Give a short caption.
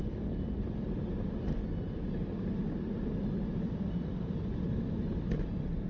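Wind buffeting the bike-mounted camera's microphone while riding at speed: a loud, steady low rumble, with a few faint ticks.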